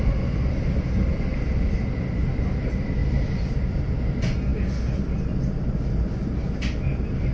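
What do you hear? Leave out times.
Train's running noise heard from inside the car: a steady rumble with a thin high whine.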